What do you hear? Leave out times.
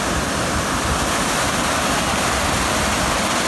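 Ocean surf breaking and washing up a sandy beach, with wind rumbling on the phone's microphone.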